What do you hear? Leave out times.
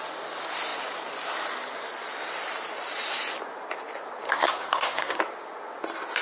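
A small plastic bag of iridescent tube beads being crinkled and snipped open with scissors.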